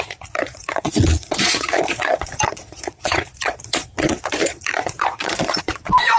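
A beagle nosing and snapping at the underside of a picnic table, making a fast, irregular run of short sniffing noises and clicks.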